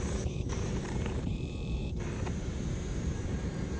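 Distant GWS Slow Stick electric model planes droning overhead under a steady low rumble.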